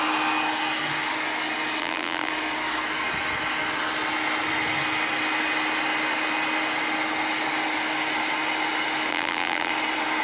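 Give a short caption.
Electric heat gun switched on.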